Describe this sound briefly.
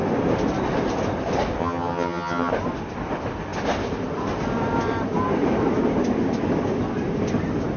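A passenger train running along the track, heard from an open carriage door: a steady rumble of wheels on rail with clicks over the rail joints and wind noise.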